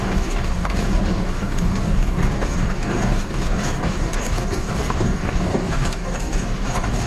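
Heard from inside a Jeep's cabin on a rough, sandy dirt road: the engine runs steadily under a low rumble, with constant small rattles and knocks from the vehicle jolting over the bumps.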